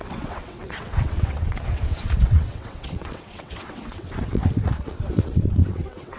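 Footsteps crunching on snow as someone walks, with wind rumbling on the phone's microphone.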